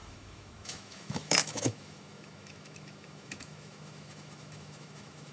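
A few light metallic clinks and clicks of small steel parts being handled, bunched about a second in, with a single tick a little later. A faint steady low hum runs underneath.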